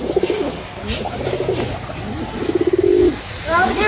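Domestic pigeons cooing, with a longer, louder coo about three seconds in.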